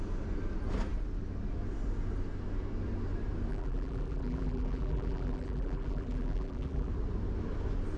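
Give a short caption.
Car road noise heard from inside the cabin: a steady low engine and tyre drone at highway speed.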